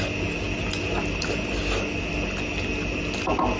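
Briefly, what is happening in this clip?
Close-up eating sounds of momos being eaten: quiet chewing and soft wet mouth sounds with small clicks, over a steady hum.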